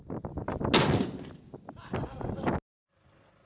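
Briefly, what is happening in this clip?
Wind buffeting the microphone.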